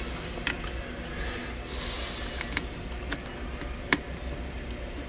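Small sharp metal clicks and light scraping as a hand tool works at the fasteners holding a small circuit board: a handful of ticks, the loudest about four seconds in.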